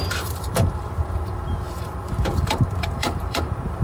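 Steady low hum of the running rooftop dehumidifier unit, with about half a dozen sharp clicks and taps of handling at the electrical panel spread through it.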